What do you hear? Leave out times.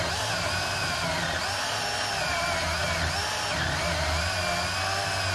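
Alloyman 20 V cordless mini chainsaw cutting through a hard, dense log, its electric motor and chain whining with a pitch that wavers as the load changes.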